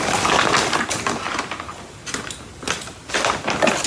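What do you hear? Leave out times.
Feed sack being handled and shifted on a sewing machine bed, rustling and crinkling irregularly.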